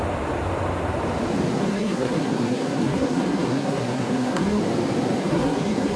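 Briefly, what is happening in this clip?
Steady in-flight jet aircraft noise: a rush of engines and airflow over a low rumble.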